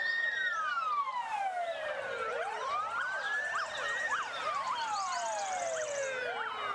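Several fire-engine sirens wailing at once from a passing convoy, their slow rising and falling wails overlapping. Quicker yelping sweeps join in near the end.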